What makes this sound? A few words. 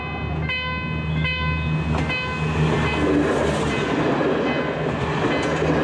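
level crossing signal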